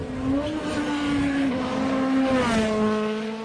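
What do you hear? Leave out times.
World Rally Cars' turbocharged four-cylinder engines revving hard at full attack, the pitch climbing and dropping rapidly through gear changes and lifts.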